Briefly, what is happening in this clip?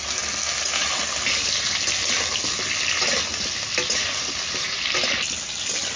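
Potato pieces sizzling as they fry in hot oil in a kadhai, with a metal spatula scraping and clicking against the pan as they are stirred.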